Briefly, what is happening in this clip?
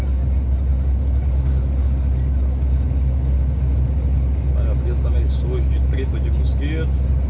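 Semi-trailer truck cruising on the highway, heard from inside the cab: a steady deep drone from the engine and the road.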